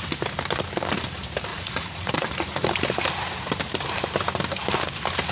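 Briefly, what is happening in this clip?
Small fire of dry twigs and split sticks catching and crackling.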